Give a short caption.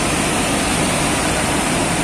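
Muddy floodwater of a river in spate rushing through rocky rapids: a steady, unbroken rush of churning water.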